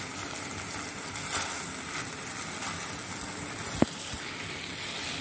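Chopped tomato, onion and capsicum sizzling steadily in a saucepan on the stove, with one sharp knock about four seconds in.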